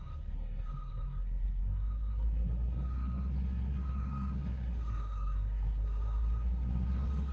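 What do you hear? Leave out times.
Dump truck backing up.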